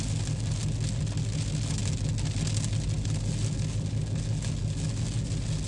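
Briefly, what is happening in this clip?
A car driving in the rain, heard from inside the cabin: a steady low rumble of engine and road noise under an even hiss of rain and wet tyres.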